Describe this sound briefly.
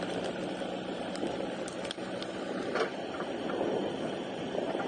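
JCB 3DX backhoe loader's diesel engine running steadily as the backhoe arm digs out brush and roots, with a few short sharp knocks.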